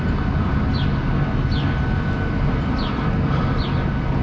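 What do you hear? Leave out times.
A steady low machinery hum.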